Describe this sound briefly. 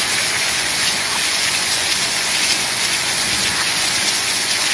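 Heavy rain pouring steadily: a dense, even hiss of falling water with no thunder.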